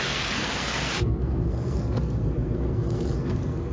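Hiss of car tyres and spray on a wet, rain-soaked road, which cuts off sharply about a second in. A steady low rumble of a car on the move follows, with a few faint ticks.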